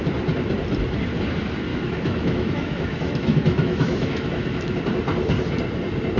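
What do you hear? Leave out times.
Commuter train running, heard from inside the car: a steady rumble of wheels on the rails with a few clicks over the rail joints.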